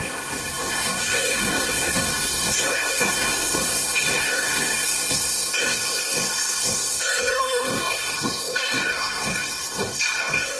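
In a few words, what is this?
locomotive bell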